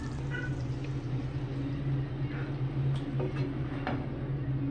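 A few soft clicks of a serving spoon against a glass plate as keema is served, over a faint low steady hum.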